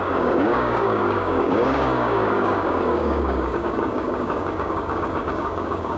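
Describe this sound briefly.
1998 Evinrude 40 hp two-cylinder two-stroke outboard running in gear out of the water, with no load on the propeller.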